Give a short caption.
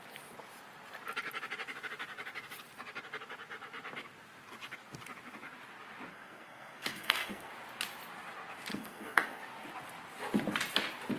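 A dog panting rapidly while it tussles with a cat.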